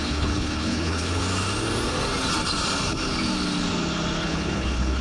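Four-wheel-drive's engine running under load on a muddy dirt track, with tyres sloshing through a puddle and muddy water splashing up over the bonnet partway through.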